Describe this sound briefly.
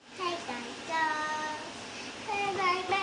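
A young girl singing unaccompanied, with long held notes that bend up and down in pitch.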